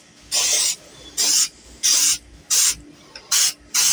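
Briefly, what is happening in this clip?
Aerosol spray paint can spraying in a string of short hissing bursts.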